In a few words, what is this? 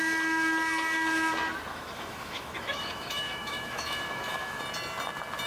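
whistle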